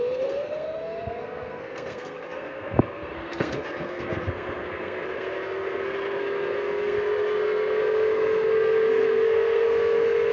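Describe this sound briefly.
Apollo City electric kick scooter's hub motor whining under throttle.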